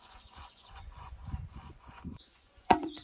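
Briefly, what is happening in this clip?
Birds chirping and singing.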